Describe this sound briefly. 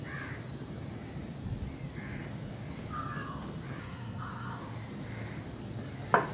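A spoon mixing crumbly rice flour and jaggery syrup in a bowl.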